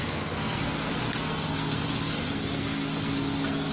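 Steady mechanical hum of a running motor, even in pitch and level, with a faint hiss over it.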